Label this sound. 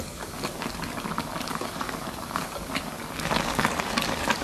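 simmering pot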